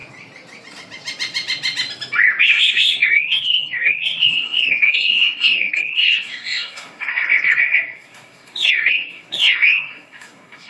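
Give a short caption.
Caged songbirds singing.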